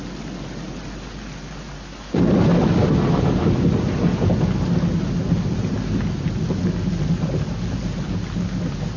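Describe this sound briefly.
Thunderstorm.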